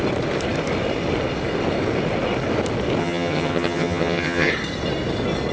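Cyclocross bike ridden fast over a bumpy dirt trail strewn with dry leaves: a steady rumble of knobby tyres on dirt and leaves, with the clatter of the jolting bike shaking the mounted camera.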